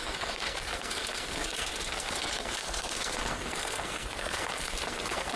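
Constant rattle and clatter of a downhill mountain bike running over a rocky, gravelly trail: dense clicks and crackles of tyres on stones and the bike shaking, over a steady low rumble, heard through a camera mounted on the bike.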